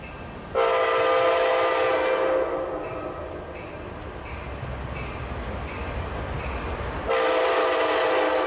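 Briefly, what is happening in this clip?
Amtrak locomotive horn sounding the grade-crossing signal, two long blasts, a short one and a final long one, as the train approaches the crossing.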